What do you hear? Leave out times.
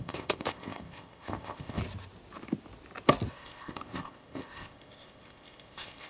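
Small metal keys clicking and scraping in the door locks of a wooden Melissa & Doug lock-and-key house as a key is worked and turned.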